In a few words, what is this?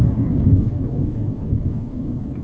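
rumble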